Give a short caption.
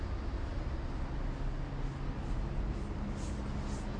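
Street traffic.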